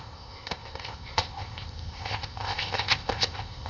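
Irregular light clicks and taps from stirring a glue and shaving-foam slime mixture in a plastic bowl, a few sharper taps about a second and a half and three seconds in.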